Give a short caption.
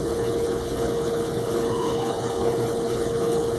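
Cash machine running during a withdrawal.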